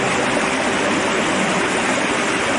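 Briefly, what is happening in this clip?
Steady rush of a 15 m waterfall splashing into its pool and fast stream water pouring over rocks close to a binaural microphone.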